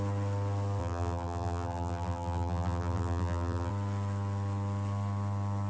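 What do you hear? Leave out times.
Airboat's engine and aircraft-type propeller running at a steady speed, a loud, even drone that holds the same pitch throughout.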